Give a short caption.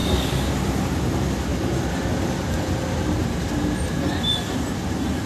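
Bus engine and drivetrain running steadily as heard from the driver's cabin while the bus drives.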